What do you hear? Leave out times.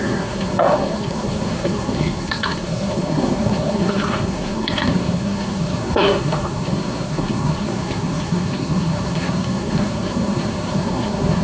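Mantel clock ticking steadily in a quiet room.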